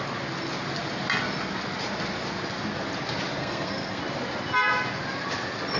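A short vehicle horn toot about four and a half seconds in, the loudest sound, over steady street and cooking background noise. A fainter brief high tone comes about a second in.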